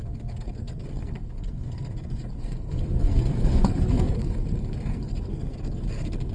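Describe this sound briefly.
Car driving on a gravel road, heard from inside the cabin.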